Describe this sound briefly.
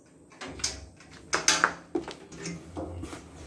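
White tubular metal frame pieces of a dish drainage rack being handled and fitted together: a series of irregular knocks and clacks of metal against metal and cardboard, several of them sharp and loud.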